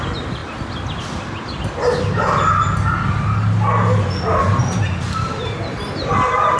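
A dog barking in a run of short barks and yips, repeated every second or so.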